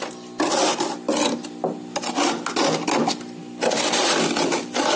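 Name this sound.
frost scraping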